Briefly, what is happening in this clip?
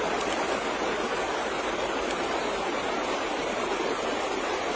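A steady, even rushing noise, like running water or hiss, with no distinct sounds standing out of it.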